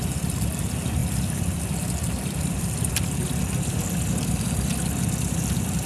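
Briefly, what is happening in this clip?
Wind buffeting the camera microphone, a steady low rumble over choppy water.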